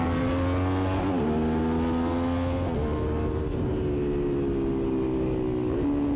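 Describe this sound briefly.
Aprilia RS 660 parallel-twin engine through an SC Project CR-T exhaust, heard from on board while riding. The pitch climbs with speed.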